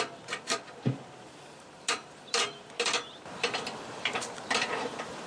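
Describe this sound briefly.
Metal hand tools clicking and knocking against a brass compression fitting on copper pipe as the nut is tightened with a wrench, in scattered sharp clicks.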